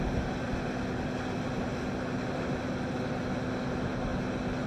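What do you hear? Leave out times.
Combine harvester running steadily, a constant engine drone with an even, unchanging hum.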